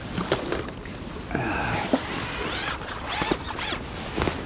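Water splashing and sloshing as a hooked fish is drawn over a landing net at the surface, with a few sharp clicks and knocks.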